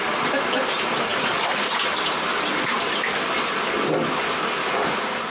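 Water running into a small bathtub with some splashing, dying away near the end.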